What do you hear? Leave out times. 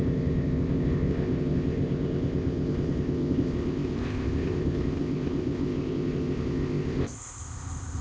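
Yamaha Ténéré 700's parallel-twin engine running as the motorcycle is ridden off-road, its pitch rising and falling with the throttle.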